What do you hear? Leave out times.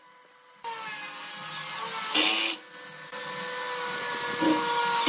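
Cordless drill driving long wood screws into pine table legs.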